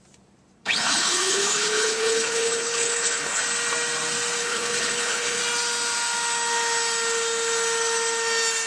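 Table-mounted router with a small roundover bit switched on about half a second in. Its whine rises quickly as the motor spins up, then runs as a steady high tone while a board's edge is fed past the bit.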